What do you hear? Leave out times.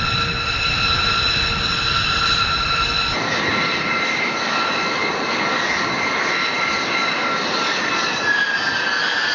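Jet engines of a B-2 Spirit stealth bomber (four GE F118 turbofans) running at taxi power: a steady high whine over a rush of exhaust.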